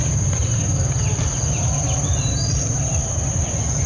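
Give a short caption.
Domestic chickens.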